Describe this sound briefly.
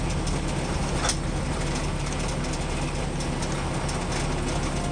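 Mazda Miata race car's four-cylinder engine heard from inside the stripped cabin.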